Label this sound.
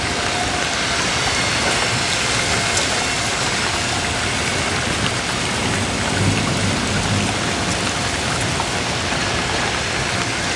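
rain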